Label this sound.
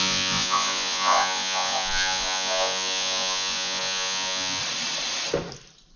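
faucet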